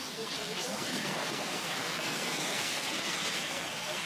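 A large fire burning through a wooden fishing boat: a steady rushing noise with no distinct crackles, and faint voices in the background.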